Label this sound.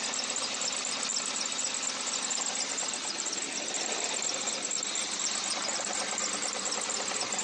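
car engine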